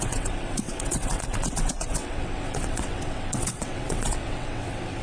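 Typing on a computer keyboard: irregular runs of quick keystroke clicks with short pauses between words.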